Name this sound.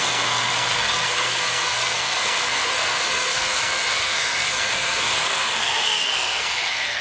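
circular saw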